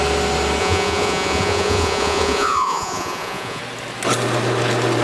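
Tormach PCNC 1100 mill spindle running with a steady whir. It gives way to a brief falling whine and a quieter stretch, then about four seconds in a click as a drill press motor switches on and runs with a low steady hum.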